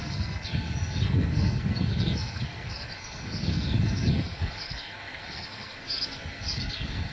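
Outdoor street ambience: small birds chirping over and over with short falling chirps, over a low rumble that swells and fades several times.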